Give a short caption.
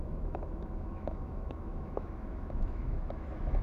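Steady low rumble of a car driving, engine and tyre noise heard inside the cabin, with faint ticks scattered throughout.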